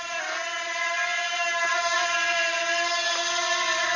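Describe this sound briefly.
Small toy quadcopter with a red car body hovering, its propellers and tiny motors giving a steady whine that wavers slightly in pitch and grows a little louder.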